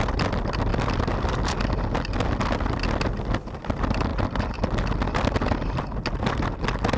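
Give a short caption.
Mountain bike riding fast down a rough dirt singletrack, its frame and parts rattling and knocking constantly, with tyre noise and wind buffeting on the microphone of a handlebar-mounted camera.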